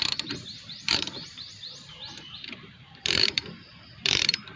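Ratchet wrench clicking as it turns a 1/4-inch bolt threaded into the brake drum of a Bajaj RE three-wheeler; the bolt works as a puller, pressing the drum off the hub. Four short bursts of rapid clicking about a second apart, with fainter quick ticks between the first two.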